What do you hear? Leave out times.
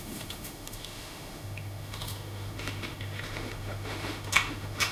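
Knife and fork cutting through a seared, butter-cooked steak on a plate.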